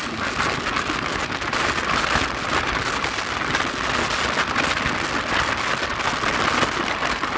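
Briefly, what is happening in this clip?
A fast passenger train's wheels clattering over the rail joints, with a rush of wind and track noise heard from its open doorway, loudest while it passes another train on the next track.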